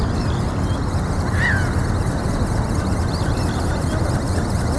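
Steady low outdoor rumble with a single short, falling bird call about a second in and a few faint high chirps.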